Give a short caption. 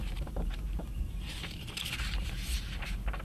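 Paper rustling as a picture book's pages and sheets are handled and opened, in several short bursts over a low steady rumble.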